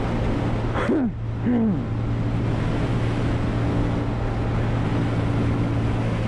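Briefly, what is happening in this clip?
Yamaha motorcycle engine holding a steady hum while cruising at highway speed, with wind rushing over the helmet microphone.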